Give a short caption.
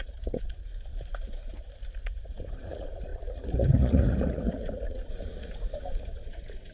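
Muffled underwater sound recorded by a diver's camera.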